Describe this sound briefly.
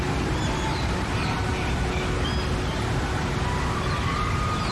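Garden birds calling on and off, several short calls scattered through.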